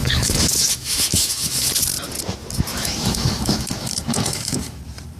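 Handling noise from a phone held close to the body: irregular scraping, rubbing and sharp clicks as it is shifted against clothing and a cushion, loudest about half a second in and again about four seconds in.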